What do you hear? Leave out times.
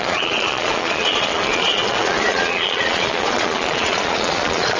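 Brook flowing steadily.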